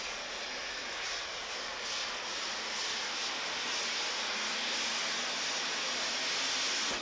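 Case IH super stock diesel pulling tractor's turbocharged engine at full throttle while dragging a weight-transfer sled: a loud, steady engine drone with a thin high whistle above it, building slowly. Near the end it cuts off abruptly.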